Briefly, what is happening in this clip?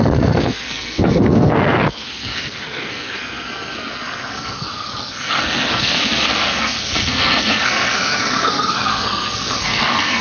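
Water jetting from a garden hose nozzle into sandy soil, washing sand away from a buried pipe.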